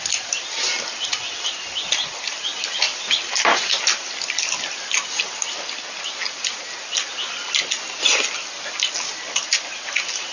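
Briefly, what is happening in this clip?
Eating by hand from banana leaves: chewing, lip smacks and fingers working rice, heard as a run of small irregular clicks.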